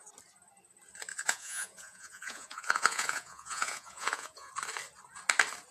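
Dry baked clay chunks being bitten and crunched right at a lapel microphone: a run of sharp, crackly crunches that starts about half a second in.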